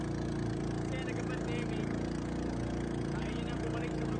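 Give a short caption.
A small engine running steadily at an unchanging speed, loud and even throughout, with voices heard over it.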